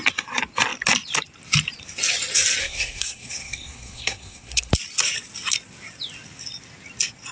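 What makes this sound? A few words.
stirring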